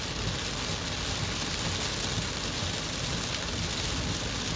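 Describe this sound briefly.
Torrential rain pelting a moving car's roof and windshield, heard from inside the cabin: a steady, even rush with a low rumble beneath it.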